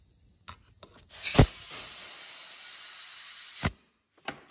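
Compressed air hissing through an air chuck pressed onto an ATV tyre's valve stem, inflating the tyre. It opens with a sharp click, hisses steadily for about two seconds, and cuts off with a pop, followed by a few small clicks.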